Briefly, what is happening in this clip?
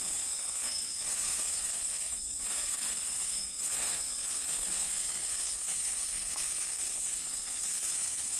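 A steady high hiss, with a plastic bag crackling now and then as it is twisted and handled around a captured wasp nest.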